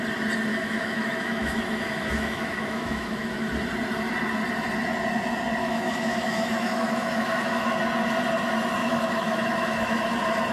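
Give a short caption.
The Flying Scotsman, an LNER A3 Pacific steam locomotive, standing in steam at close range: a steady hiss with a constant mechanical hum that holds the same pitch throughout.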